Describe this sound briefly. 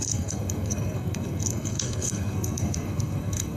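Snipped plastic drinking straws being rolled up by hand into a stamen bundle, giving faint crinkling and small irregular clicks over a low steady hum.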